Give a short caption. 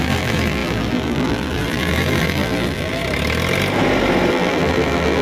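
Sonalika tractor's diesel engine running steadily at low revs.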